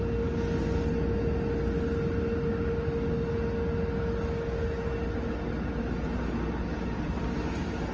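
Berlin U-Bahn train standing at a station, heard from inside the car: a steady low rumble of the train's running equipment, with a steady hum that fades out about five and a half seconds in.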